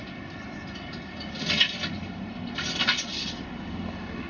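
Steady low machinery rumble with two short, bright metallic scrapes, about one and a half seconds in and again around three seconds in, as the tram is moved down off the transport trailer.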